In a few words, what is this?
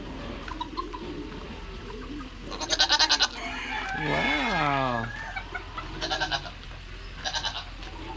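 goat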